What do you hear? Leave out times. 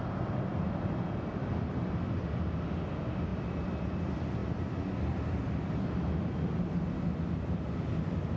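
Airbus A330-200's twin jet engines at takeoff power as the airliner climbs away: a steady deep rumble with faint high whining tones above it.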